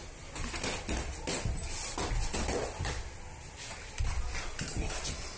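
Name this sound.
boxing punches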